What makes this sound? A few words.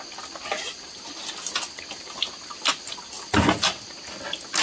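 water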